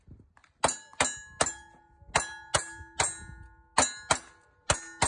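Ten quick gunshots from a cowboy action shooter, each followed by the ringing clang of a steel target being hit. The shots come in short runs about half a second apart, starting about a second in.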